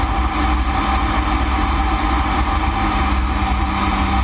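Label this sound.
jet engine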